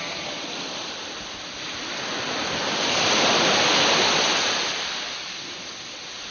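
A swell of rushing, surf-like noise that builds to a peak about halfway through and then fades away again.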